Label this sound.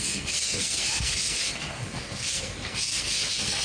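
trowel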